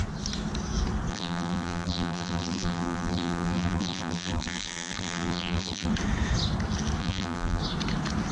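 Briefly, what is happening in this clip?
Scattered metallic clicks, taps and scrapes as needle-nose pliers grip and work the wheels of a rust-seized manual can opener, with two louder knocks standing out.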